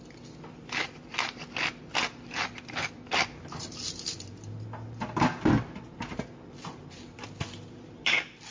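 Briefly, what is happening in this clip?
Clinks and knocks of utensils against a glass mixing bowl.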